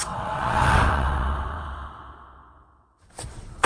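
Silky cloth handled right against a microphone. It starts with a sharp rustle, then a long swishing noise that swells and fades away over about three seconds. A few light clicks follow near the end.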